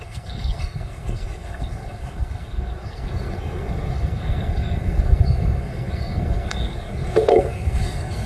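Wind rumbling on the microphone, with small birds chirping. About six seconds in, a putter taps a golf ball on a short putt, and under a second later the ball drops into the cup, the loudest sound.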